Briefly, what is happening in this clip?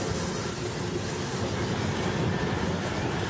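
Slow train of old railroad cars (wooden caboose, tank car, boxcar) rolling past close by, its steel wheels running steadily on the rails.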